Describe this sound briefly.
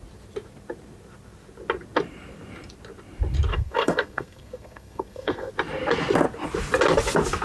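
Soldering work on a bench: scattered light clicks and taps from a soldering iron and fine wires being handled against a small metal terminal.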